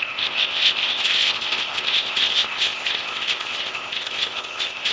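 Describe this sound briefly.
Road bicycle being ridden, heard through its own mounted camera: a steady rattle of the bike and camera mount with road noise, and a continual clatter of small knocks.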